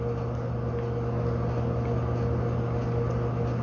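Steady low electrical hum with a faint hiss: room tone at the soldering bench, no distinct event.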